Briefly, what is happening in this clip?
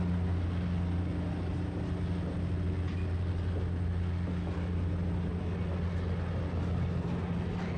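Passenger train rolling slowly past.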